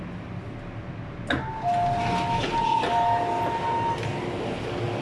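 MTR M-Train passenger door opening: a low rumble from the train, then a sharp click about one and a half seconds in as the doors release, followed by the two-tone door chime sounding twice while the doors slide open.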